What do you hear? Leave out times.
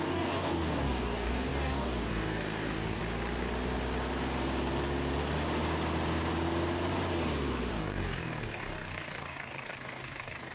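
Toyota 2L 2.4-litre four-cylinder diesel engine idling.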